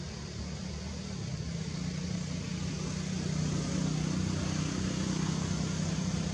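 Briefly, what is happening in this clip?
A passing motor vehicle.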